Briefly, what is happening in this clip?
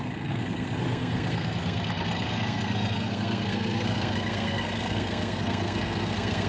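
Daihatsu water-cooled diesel engine of a GreenMech wood chipper running steadily.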